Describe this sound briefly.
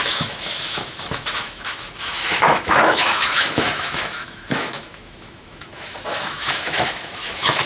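Pages of a hardcover picture book being opened and turned by hand: a series of paper rustles and swishes.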